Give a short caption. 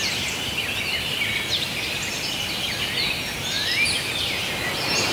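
Dense chorus of many short, high chirps, squeaks and trills, overlapping and growing busier.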